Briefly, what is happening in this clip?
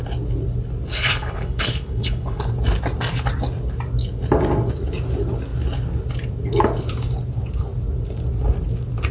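A person chewing and biting into honey barbecue chicken wings, with scattered short smacks and clicks over a steady low hum.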